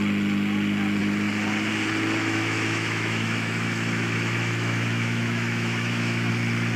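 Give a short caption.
Portable fire pump engine running hard and steadily.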